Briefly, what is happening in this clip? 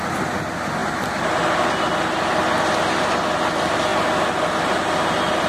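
Diesel engine of a standing diesel multiple-unit train's power car running steadily, a continuous mechanical drone with a faint steady hum in it.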